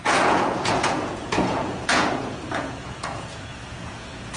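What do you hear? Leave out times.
Footsteps thudding on metal bleachers, each step ringing briefly.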